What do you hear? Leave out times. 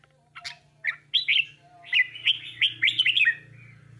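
Bulbul nestlings chirping in quick, dense runs of short high calls, begging to be fed.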